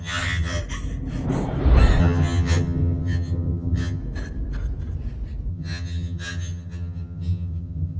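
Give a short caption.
A person gasping and breathing hard, over scattered short sharp sounds.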